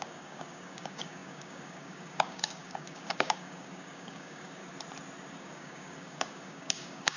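Flathead screwdriver prying at the seam of a counterfeit MacBook MagSafe 2 power adapter's plastic case, giving scattered sharp clicks and small cracks of plastic. The clicks bunch around two to three seconds in and again near the end.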